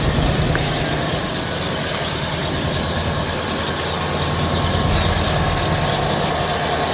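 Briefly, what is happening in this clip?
Low, steady diesel rumble of two CC 205 diesel-electric locomotives pulling a long coal train away from the station.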